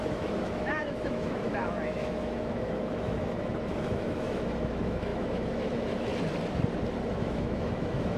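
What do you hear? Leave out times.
Boat engine running steadily with wind and choppy water against the hull.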